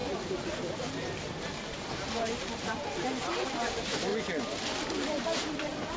Av. de Saxe, Paris, France - Passing through the market rue de Saxe, Paris
Walking through the market, rue de Saxe, Paris, Saturday morning
France métropolitaine, France, 9 October 2021